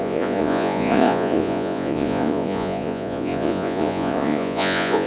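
Indistinct chatter of many voices in a seated audience, with a single cough about four and a half seconds in.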